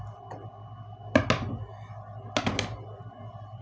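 Objects handled and knocked on a wooden workbench: one sharp knock about one and a half seconds in, then a quick run of three or four clicks and knocks a little past two and a half seconds.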